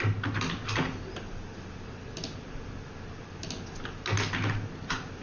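Keys clicking on a computer keyboard in two short bursts, one at the start and one about three and a half seconds in, with a single click between, as text is copied and pasted in a code editor.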